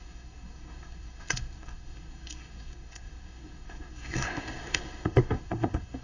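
Block of ballistic gelatin being handled after a knife cut, the cut slab pulled apart from the block and moved on the tabletop. There is a single light click about one and a half seconds in, then a run of soft knocks and sticky handling noises over the last three seconds, loudest near the end.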